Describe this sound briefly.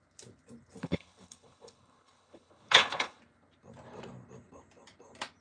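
Light plastic clicks and knocks from a hard plastic Buzz Lightyear toy being handled and turned over on a cutting mat.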